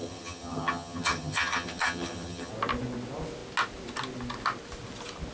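Sharp plastic clicks and taps from handling a Samsung TV remote in the hands, about ten of them, irregularly spaced, the loudest about one and a half seconds in.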